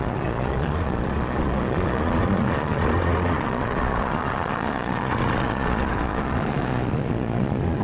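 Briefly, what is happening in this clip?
First-generation diesel multiple unit moving off along the platform.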